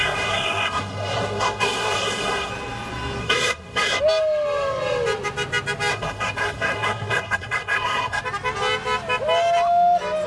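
Car and truck horns honking from passing vehicles, several at once with long held blasts at first and then short repeated toots, over engine rumble. People whoop and yell over the horns.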